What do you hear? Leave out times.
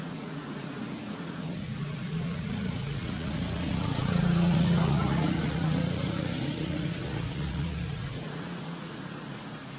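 Forest insects keep up a steady high-pitched drone.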